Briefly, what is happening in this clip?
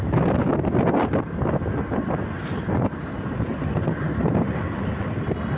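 Wind buffeting the microphone of a moving motorcycle, over the bike's engine and road noise.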